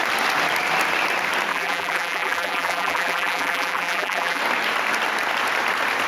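A roomful of audience applauding steadily at the end of a tango dance.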